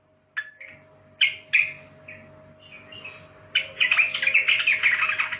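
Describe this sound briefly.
Yellow-vented bulbul (trucuk) singing.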